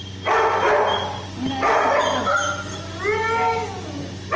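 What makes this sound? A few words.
dog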